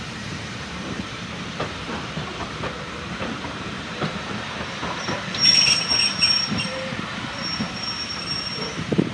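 Railway carriages rolling past, with wheels clicking over the rail joints. About five and a half seconds in, a loud, high-pitched wheel squeal rings for about a second, and fainter squeals at the same pitch return later.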